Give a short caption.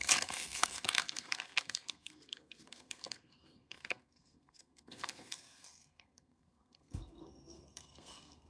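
Plastic snack bag of QQ grape gummies crinkling and tearing as it is handled and torn open by hand, in several bouts of rustling with short pauses between them.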